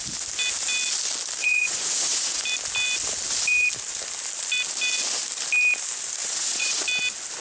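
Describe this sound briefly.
Dogtra beeper collars on pointing dogs sounding in point mode.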